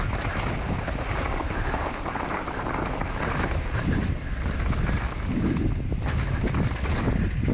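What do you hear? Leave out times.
Wind buffeting the camera microphone of a mountain bike descending a rough dirt trail, a steady rush heavy in the low end, with scattered short clicks and rattles from the bike over the ground.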